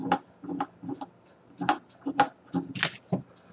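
Pencil flicking short strokes on paper: a faint, irregular run of quick scratches, two to three a second.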